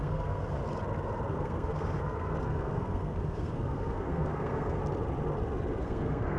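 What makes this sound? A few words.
jet aircraft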